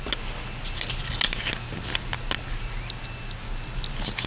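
Handling noise from a handheld camera being swung around: about ten scattered light clicks and taps at uneven intervals, the loudest about one and a half seconds in.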